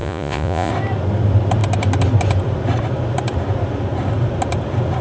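Quick clicks of computer keys in short runs, a cluster of several about one and a half seconds in and a few more later, over a low steady hum.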